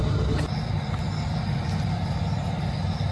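Steady low outdoor rumble that eases a little over half a second in, with a few faint footstep clicks on a paved path.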